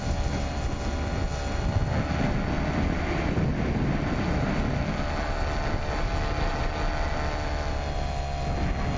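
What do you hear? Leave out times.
RC plane's motor and propeller heard from an onboard camera, a steady whine over wind rushing across the microphone.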